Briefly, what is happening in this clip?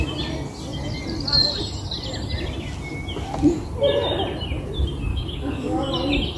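Many small songbirds chirping and singing at once, a dense mix of short calls and trills, over a low steady rumble.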